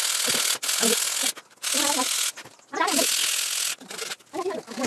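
Sandpaper rubbing by hand along the edges of a small wooden roof piece: about four scraping strokes, each half a second to a second long, with short pauses between.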